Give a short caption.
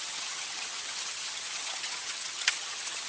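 Steady rain falling, an even hiss with a few sharp ticks of single drops or drips.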